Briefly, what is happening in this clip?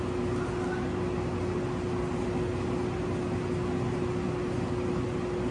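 Steady mechanical hum with one constant tone, like a fan or air-conditioning unit running.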